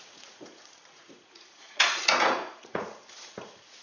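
Plastic cling film pulled from its dispenser box and torn off, with a sharp crinkling rip about halfway through, then three shorter crackles as the sheet is handled.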